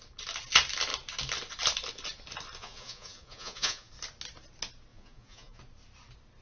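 Foil Pokémon TCG booster pack (Sword & Shield Darkness Ablaze) crinkling and tearing as it is opened by hand. The crackles come thick in the first two seconds, then a few scattered ones until about five seconds in.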